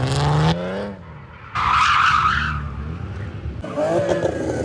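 Drift cars sliding: an engine revs up with a rising tone and cuts off in the first second, a loud tyre squeal comes about two seconds in, and another rev with tyre squeal follows near the end.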